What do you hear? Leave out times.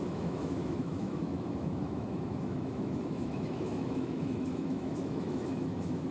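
SNCF Corail passenger coaches rolling past along the platform: a steady, loud rumble of steel wheels on rail with faint clicking over the rail joints.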